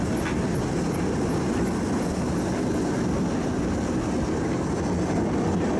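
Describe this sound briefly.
Budapest tram running on its rails, heard from on board: a steady rumble of steel wheels on track with scattered clicks, and a low motor hum that comes and goes.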